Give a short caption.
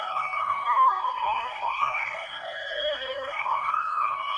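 Several police sirens wail at once, out of step.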